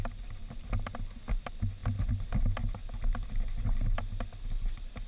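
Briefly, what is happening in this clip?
Water splashing and sloshing, with irregular knocks and a steady low rumble.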